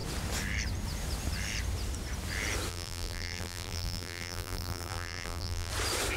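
Ducks quacking repeatedly, about once a second, with faint high twittering of small birds over them.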